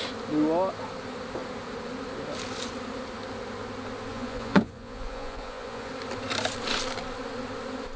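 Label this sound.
honeybees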